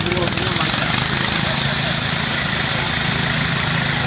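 1964 Allis-Chalmers B-10 garden tractor engine running steadily under load while pulling a weight-transfer sled.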